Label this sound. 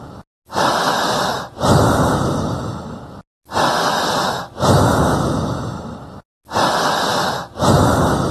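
breathing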